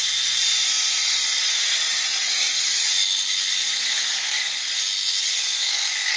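Electric sheep-shearing handpiece running with a steady high-pitched buzz, its comb and cutter shearing a ram lamb's fleece.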